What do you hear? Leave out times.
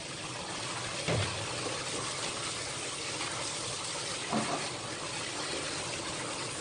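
Tap water running from a spray faucet and splashing onto a red sea bream, with about eight scattered sharp knocks from handling and cutting the fish.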